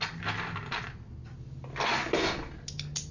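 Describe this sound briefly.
Scattered clicks and clatter from fitting a bobbin into a Juki industrial sewing machine.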